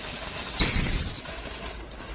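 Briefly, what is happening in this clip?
Panda Mini Cuckoo firework fountain.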